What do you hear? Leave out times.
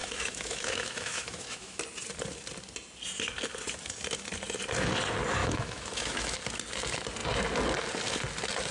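Purple-dyed gym chalk, topped with cornstarch, crushed and crumbled by hand: a continuous dry crunching and crackling.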